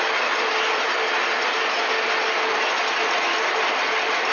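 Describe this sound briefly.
Bagging machinery running steadily: a constant hum under a dense mechanical rattle that does not let up.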